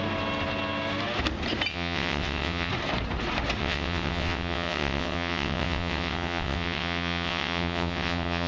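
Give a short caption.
1997 Crane Carrier LET rear-load garbage truck with a Wayne Royal GT body, its diesel engine running while the claw cart tipper dumps a wheeled plastic bin.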